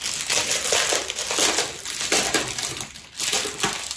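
Packaging of embroidery kits crinkling and rustling as it is handled, in quick irregular bursts with a short lull about three seconds in.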